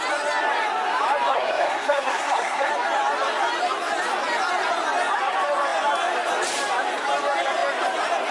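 Crowd of protesters, many voices talking over one another in a dense, steady babble, with no single voice standing out.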